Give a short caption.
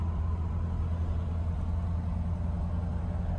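1982 Corvette's 350 cubic-inch V8 running at a steady cruise, heard from inside the cabin as a low drone, with tyre and wind noise.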